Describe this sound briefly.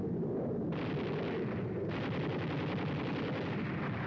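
Dense, unbroken din of gunfire and explosions over a constant rumble: a strafing attack by F-80 jets as dubbed on a film soundtrack. The hissing top of the noise drops away and returns several times.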